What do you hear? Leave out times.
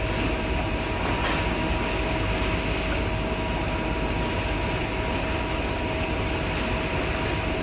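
Steady drone of ship machinery over a rushing noise, with two constant hum tones running through it.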